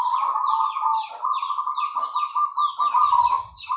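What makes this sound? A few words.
dove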